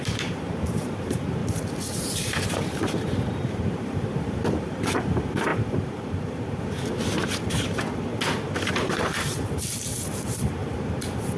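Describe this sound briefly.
Handling of a sheet of drawing paper: scattered taps and clicks with a few brief rustles as it is touched and pressed flat by hand.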